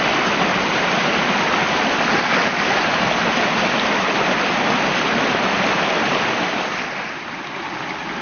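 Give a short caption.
Shallow, fast stream rushing over rocks: a steady, full wash of water.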